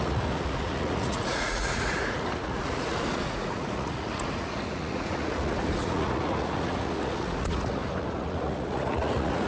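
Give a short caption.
Waves washing and breaking against a rock shore below, with wind buffeting the microphone: a steady, even wash of surf with a few brief louder surges and knocks.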